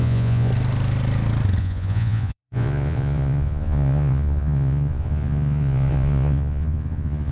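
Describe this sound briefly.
ATV (quad) engine running steadily while riding a rough trail.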